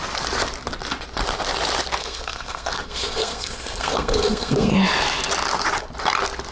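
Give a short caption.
Rustling and crinkling of a rolled diamond-painting canvas and its white wrapping being unrolled and handled, with many small crackles and clicks.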